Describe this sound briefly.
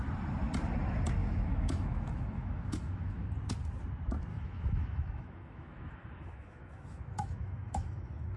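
Axe chopping small branches off cherry logs.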